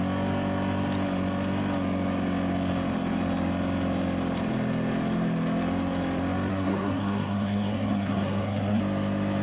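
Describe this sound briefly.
Side-by-side UTV engine heard on board while driving, running steadily with the revs rising and falling several times as the throttle changes.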